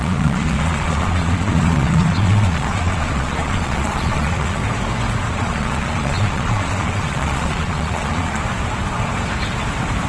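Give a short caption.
Steady water-like hiss at a fish pond.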